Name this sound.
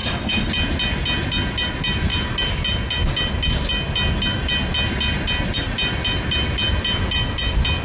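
freight train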